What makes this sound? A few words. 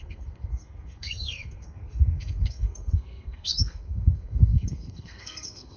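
birds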